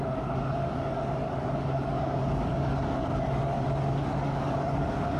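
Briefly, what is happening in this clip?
Kawasaki-Sifang CT251 metro train running at speed through a tunnel, heard from inside the car: a steady, loud rumble with an even low drone. The video's title blames the heavy rumble on flat spots on the wheels.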